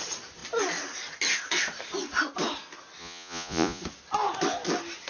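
Children scuffling at close range: short, irregular bursts of grunts, coughs and breathy gasps mixed with clothing rubbing.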